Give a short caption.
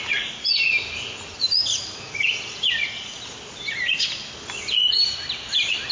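Songbirds chirping outdoors: many short, quick calls, several overlapping, repeating all the way through.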